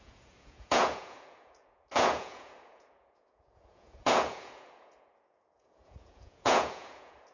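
Four single pistol shots from a Sig Sauer P226, fired slowly and unevenly spaced, each a sharp crack followed by an echoing tail of about a second.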